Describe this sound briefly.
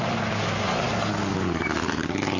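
Rally cars passing one after another at speed on a tarmac stage, their engines revving hard, pitch climbing and dropping repeatedly as they accelerate, lift off and change gear.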